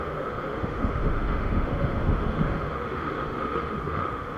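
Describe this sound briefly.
Ocean swell surging and breaking in white water against a rock ledge, with wind on the microphone: a steady wash with no sharp events. A faint, even, high-pitched hum runs underneath.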